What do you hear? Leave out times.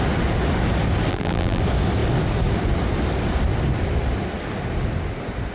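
Sea waves breaking and washing onto a rocky shore.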